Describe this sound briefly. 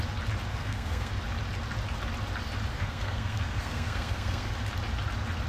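Coconut-milk broth with vegetables and tilapia simmering in an open frying pan: a steady fine crackling bubble. Under it runs a steady low hum.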